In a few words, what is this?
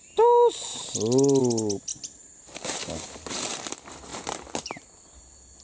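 bird wings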